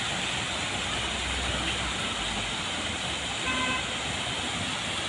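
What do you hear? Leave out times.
Steady road traffic noise.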